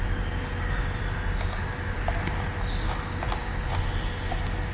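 Low steady hum with a faint thin tone, and a few scattered short clicks.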